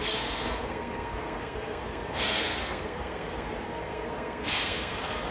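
A man's faint, forceful breaths: three short exhales about two seconds apart, one on each lift of a single-leg glute bridge.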